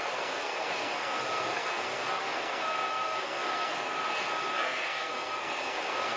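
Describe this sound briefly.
Several battery-powered Thomas & Friends toy trains running at once on plastic track: a steady whirring of small electric motors and wheels with a thin high whine.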